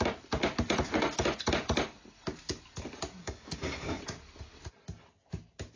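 An egg knocked again and again against the rim of a bowl to crack it: a quick run of light knocks, which come further apart after about two seconds.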